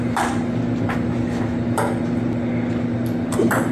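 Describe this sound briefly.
Table tennis ball clicking off paddles and the table in several quick rallies, with short pauses between points. A steady low hum runs underneath.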